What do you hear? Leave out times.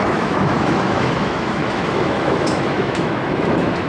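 Thunder rolling from a storm.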